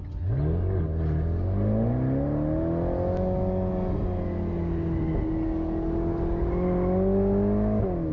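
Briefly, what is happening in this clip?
Ferrari Portofino's twin-turbo V8 heard from inside the open cabin, revs climbing and dropping repeatedly as the car accelerates and shifts around the track.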